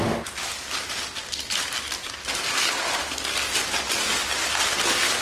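Plastic courier mailer bag crinkling and tearing as hands rip it open and pull out the wrapped contents, with a thump on the desk as it starts and a sharp knock near the end.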